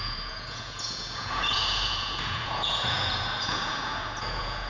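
Several short, high sneaker squeaks on a hardwood gym floor and a basketball bouncing during full-court play, echoing in a large gym.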